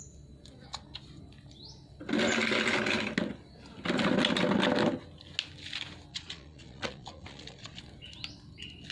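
Puppies suckling at their mother's teats, with faint wet smacks and small clicks, and short high bird chirps now and then. A loud, steady buzzing noise of an unidentified source comes in twice a little before halfway, each burst lasting about a second.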